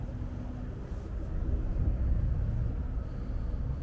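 City street noise: a low rumble, likely from traffic, that swells about two seconds in.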